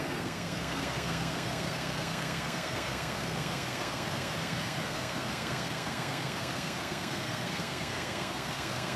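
Fast-flowing mountain creek rushing over rocks: a steady wash of water noise.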